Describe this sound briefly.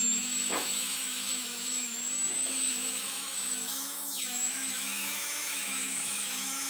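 Electric power tool running continuously with a high whine that wavers slightly in pitch.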